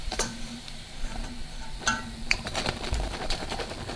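Wire spider skimmer scraping and clinking against an iron kadai as fried dal vadas are scooped out of hot oil, over a steady hiss of the oil. A few sharp clinks come first, then a quick run of small clicks near the end.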